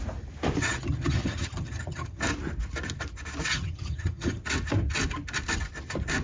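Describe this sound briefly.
Rubber coolant hose being pried and worked off its pipe with a screwdriver and locking pliers: irregular scraping, rubbing and small clicks of metal tools.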